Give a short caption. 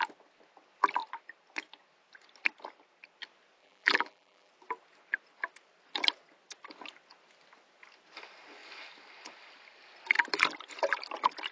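Sea water sloshing and splashing against a camera held at the surface, with irregular sharp slaps and gurgling as it dips in and out of the water among rising bubbles.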